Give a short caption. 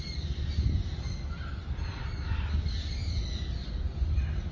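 Small birds chirping and twittering, many short high calls scattered through, over a low steady rumble.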